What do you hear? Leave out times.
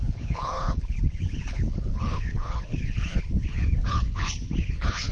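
Waterfowl honking: many short honking calls in quick succession, over a steady low rumble.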